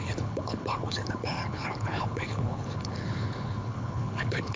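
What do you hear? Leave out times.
A man whispering in short hissy phrases, with no voice behind the breath.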